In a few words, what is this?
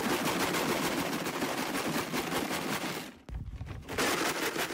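jug of rocks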